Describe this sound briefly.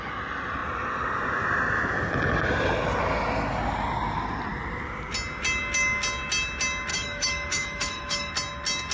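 A road vehicle passes over the crossing, its sound swelling and falling away.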